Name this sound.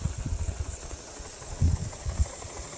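model steam locomotive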